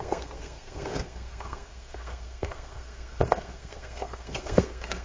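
Parts boxes and packaging handled and set down on a rubber bench mat: scattered light knocks and rustling, two sharper knocks in the second half, over a steady low hum.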